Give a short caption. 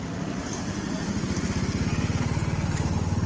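A motor vehicle's engine passing on the road.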